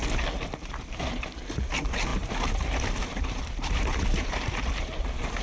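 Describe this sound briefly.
Downhill mountain bike descending a rocky trail, heard from the bike-mounted camera: a constant rumble of tyres and wind on the microphone, broken by frequent irregular knocks and rattles as the bike hits rocks and roots.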